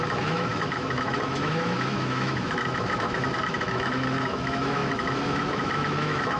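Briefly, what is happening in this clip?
Street stock race car engine running hard under load, heard from inside the caged cabin. Its pitch rises and falls again and again as the driver comes on and off the throttle around the oval.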